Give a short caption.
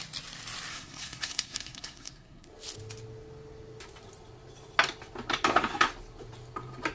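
Wooden hand plane cutting a rebate along the edge of a board, shaving wood in long passes, with scattered knocks of wood on the bench between the passes.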